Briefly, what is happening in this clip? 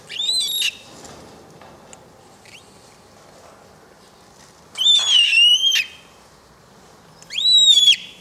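Three-week-old umbrella cockatoo chicks giving begging calls.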